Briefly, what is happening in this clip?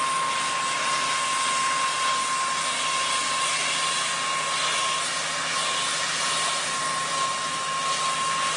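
Vestergaard Elephant Beta de-icing truck's forced-air nozzle blasting de-icing fluid: a loud, steady rushing with a high whine.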